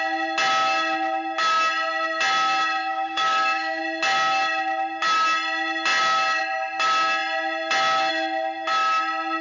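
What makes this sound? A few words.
church bell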